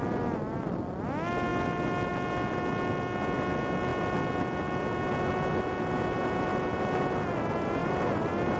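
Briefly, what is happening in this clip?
Parrot Disco fixed-wing drone's electric motor and rear pusher propeller whining in flight over a rush of air.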